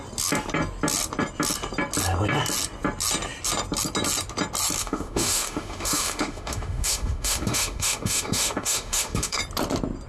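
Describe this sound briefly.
Hand tools clicking and clinking on metal: a long run of irregular ratchet clicks and clanks, as bolts are screwed back into a car's axle mountings.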